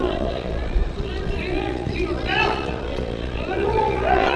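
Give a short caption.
Footballers shouting across a pitch during play, with long drawn-out calls.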